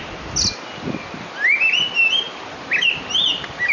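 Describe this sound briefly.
Wild songbirds singing.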